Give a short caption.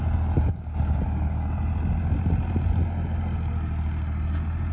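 Diesel tractor engine working steadily under load as it drags a karaha, a rear-mounted soil scraper, through wet earth.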